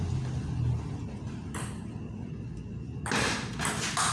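Table tennis ball striking the paddles and the table in a quick run of sharp clicks as a rally begins, about three seconds in.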